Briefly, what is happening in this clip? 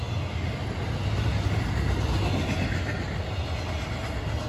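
Florida East Coast Railway freight train's intermodal cars, trailers on flatcars and double-stacked containers, rolling past: a steady low rumble of steel wheels on rail.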